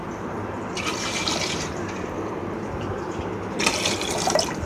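Water poured from a cup into an aluminium pot, in two short splashy pours: one about a second in and one near the end. This is the water going in on top of the sugar to make syrup.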